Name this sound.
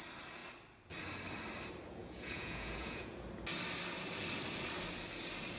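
spray paint can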